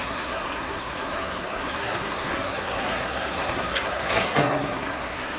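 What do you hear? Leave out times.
Military utility vehicles towing field guns driving past in procession, their engines running.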